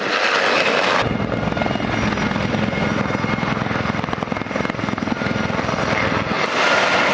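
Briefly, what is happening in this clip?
Bell AH-1Z Viper attack helicopters flying low past, with a steady, loud rotor beat. The sound changes abruptly a few times.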